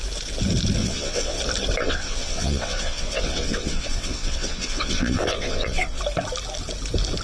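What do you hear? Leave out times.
Underwater water noise heard through an action-camera housing during a night spearfishing dive, a steady wash with scattered small clicks and knocks.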